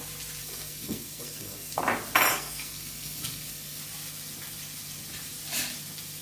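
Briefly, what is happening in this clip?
Steady sizzle of a fish fillet frying in a pan. Over it come short squeaks and scrapes from a corkscrew being worked into a wine bottle's cork.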